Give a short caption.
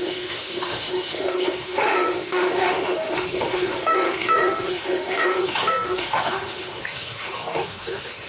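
Oil sizzling as a spice-and-onion base fries in a metal pot, with a wooden spatula scraping and knocking against the pot as it is stirred.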